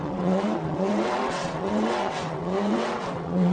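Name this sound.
car engine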